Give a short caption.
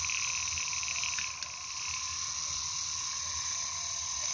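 Toyota Prado electro-hydraulic brake booster pump and motor, bench-run off a jump starter, buzzing steadily as it draws in brake fluid and pushes it out the pressure port.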